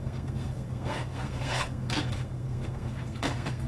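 A few soft scrapes and rubs as a Stampin' Cut & Emboss die-cutting machine is pulled across a counter, over a steady low hum.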